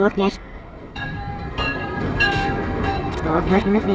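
Commuter train arriving at a station: a rumble with a steady high-pitched tone held over it for about two seconds.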